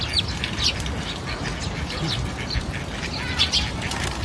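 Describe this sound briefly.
Birds calling, with many short, high chirps scattered throughout, over a steady low rumble.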